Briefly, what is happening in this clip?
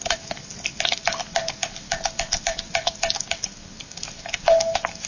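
Silicone spatula stirring thick soy-milk cream cheese in a glass bowl: sticky, wet clicks and squelches with light knocks against the glass, in irregular bursts with short pauses.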